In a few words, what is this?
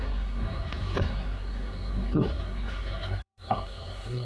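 knock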